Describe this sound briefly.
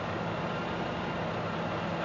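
Heavy truck's diesel engine running steadily.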